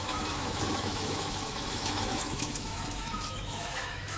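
Water pouring from a steel bowl through a perforated steel strainer into a sink, draining the soaking water off sprouted moong beans; a steady splashing pour.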